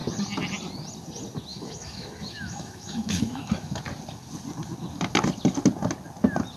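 Goat kids' hooves tapping and clattering on a corrugated metal pipe and scuffing on dirt as the herd moves about, the taps coming thicker and louder in the second half.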